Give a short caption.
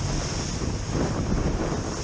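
Aluminum boat running through choppy water: spray and waves slapping against the hull, heavy wind buffeting the microphone, and the steady drone of the outboard motor underneath.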